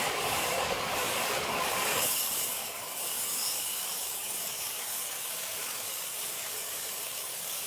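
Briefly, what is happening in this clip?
Large band sawmill's blade cutting lengthwise through a big log, a steady hissing rush of blade and sawdust.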